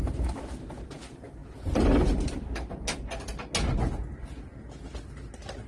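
Greenhouse door being pulled shut: two heavy knocks about two seconds apart, then a few lighter clicks and knocks.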